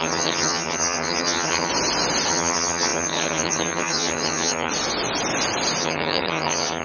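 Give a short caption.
Automatic bottle filling and capping line running: conveyor and rotary star-wheel capper making a steady, dense mechanical noise with a constant high hiss.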